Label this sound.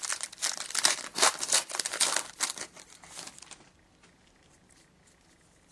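card pack wrapper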